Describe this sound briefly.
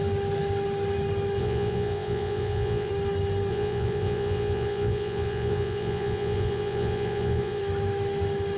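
Water-cooled spindle of a 1325 CNC router running at high speed as its bit carves a relief into a wood board: a steady high whine over a hiss.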